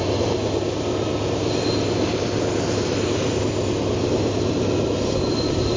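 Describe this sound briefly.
Freight train hauled by a GE AC44i diesel-electric locomotive rounding a curve as it approaches, its engine's low rumble growing steadily louder, with a thin steady squeal from the wheels on the curve.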